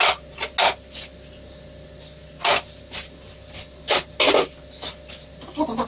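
Scattered sharp knocks and clinks of someone moving around and handling things on a concrete workshop floor, a handful of single strokes with the loudest about two and a half seconds in, and a brief low murmur near the end.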